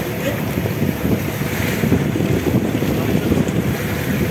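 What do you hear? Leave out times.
Wind buffeting the microphone at sea: a steady, loud low rumble with sea noise underneath.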